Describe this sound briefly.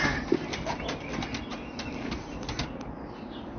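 A toddler splashing and slapping his hands in the water of a plastic water table, in short irregular splashes.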